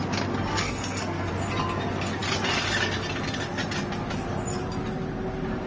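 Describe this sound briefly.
Small crawler bulldozer at work: its diesel engine running steadily under load, with the steel tracks clanking and squealing and rock scraping under the blade.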